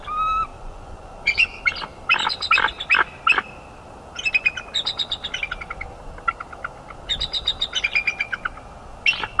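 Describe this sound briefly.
A pair of bald eagles calling together in their morning duet.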